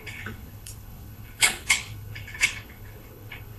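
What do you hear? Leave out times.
Small metal hardware clinking and clicking as a fender stay, nut, washer and lock nut are fitted by hand at the bicycle's front fork eyelet.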